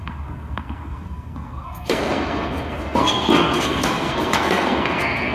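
Tennis ball bounced lightly on the court a few times before a serve, then sharp racket-on-ball hits of the serve and the rally, with short high squeaks. A steady noise comes in suddenly about one and a half seconds in.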